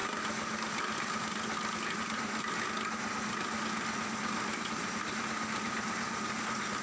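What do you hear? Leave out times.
Plastic grinding and washing machinery running steadily: a machine-driven washing line with rotating shafts in the tanks and a chain conveyor. It makes a continuous hum with a steady whine above it.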